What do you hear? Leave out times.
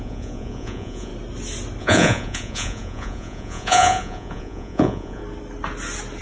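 Stainless steel pot and its glass lid clanking as the lid is handled and set on.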